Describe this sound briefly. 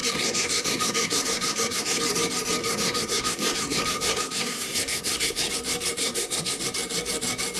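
Belt grinder running as a small flat steel knife spring is ground against the belt.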